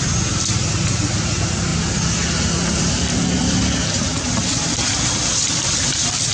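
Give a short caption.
Steady low rumble of a motor vehicle engine running close by.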